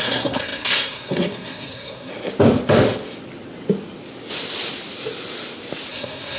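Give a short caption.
Fillet knife and fish on a plastic cutting board: a run of knocks and taps.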